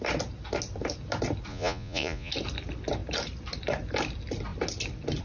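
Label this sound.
dripping water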